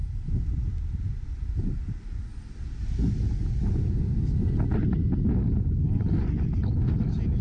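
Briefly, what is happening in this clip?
Wind buffeting the microphone: a loud, gusty low rumble throughout, with faint voices in the background.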